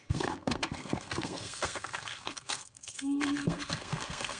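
Packing shred and gift wrapping rustling and crinkling as wrapped presents are lifted out of a mailed box, a run of short crackles and rustles. A brief low hum about three seconds in.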